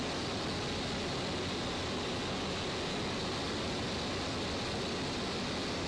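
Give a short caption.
Aircraft engine noise inside the cockpit of a small plane on its approach to landing, loud and steady, with a high whine that slowly falls in pitch.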